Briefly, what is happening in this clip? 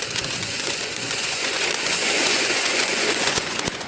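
A 200-gram ground fountain firework burning: a continuous spray of sparks full of crackling pops.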